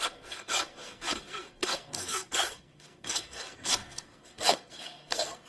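Hand meat saw cutting through deer bone, about a dozen back-and-forth strokes at an uneven pace.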